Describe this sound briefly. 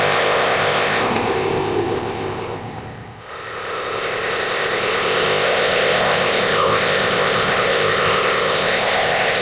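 V8 engine of a 1980s Ford pickup with upright exhaust pipes, held at high revs as its wheels spin in deep mud, the pitch sagging and climbing back a few times.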